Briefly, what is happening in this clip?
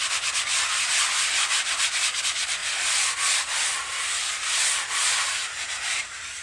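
Sandpaper rubbed by hand over a cement-rendered wall.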